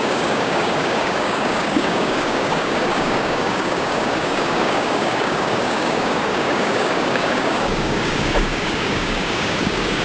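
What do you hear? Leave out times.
Fast-flowing mountain stream rushing over rocks, a loud, steady rush of water.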